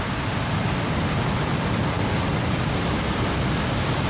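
Gusty pre-thunderstorm wind buffeting the microphone: a steady rushing hiss over a fluttering low rumble, with no thunder heard. It cuts off suddenly near the end.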